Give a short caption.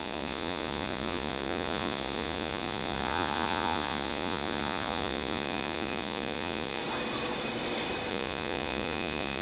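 Tokyo Metro Marunouchi Line subway train at an underground station platform.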